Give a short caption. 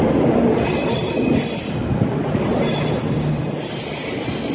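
V/Line VLocity diesel railcar set running in alongside the platform.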